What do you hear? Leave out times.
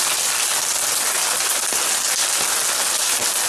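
Steady rain falling, a continuous hiss scattered with the small clicks of individual drops.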